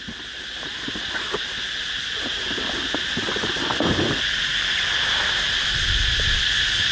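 Steady insect drone, growing louder, with plastic wrapping rustling and a few light clicks as an earth-auger bit is unwrapped and handled.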